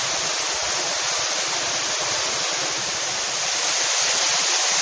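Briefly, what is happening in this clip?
Narrow cascade waterfall rushing steadily down rocks, a dense, even water noise.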